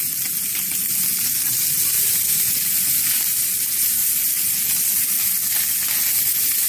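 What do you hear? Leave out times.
Small mourala (mola carplet) fish going into hot oil in a wok.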